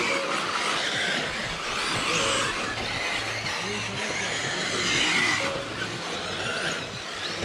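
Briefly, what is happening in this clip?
Several electric radio-controlled racing cars lapping the track together, their motors whining and rising and falling in pitch as they accelerate and brake.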